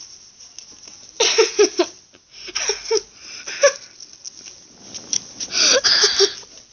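A child laughing in three short bursts, a few quick syllables at a time.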